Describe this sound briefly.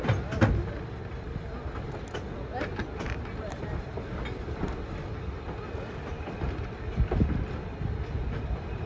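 Passenger carriage of a steam-hauled heritage train rolling along the track: a steady low rumble, with irregular clicks and knocks from the wheels on the rails. It is heard from an open carriage window.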